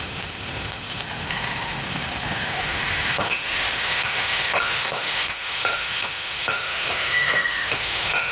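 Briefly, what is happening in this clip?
Curried African giant snails with onions and green peppers sizzling in a frying pan, a metal ladle scraping and clacking against the pan as they are stirred.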